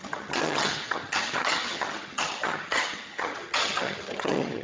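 Table tennis rally: the ball clicking sharply off the rackets and the table in quick alternation, about two to three hits a second, the run ending about four seconds in.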